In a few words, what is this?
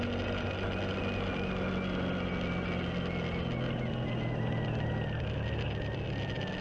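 ATV engine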